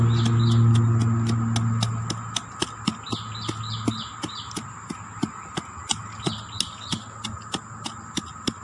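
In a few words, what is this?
digging tool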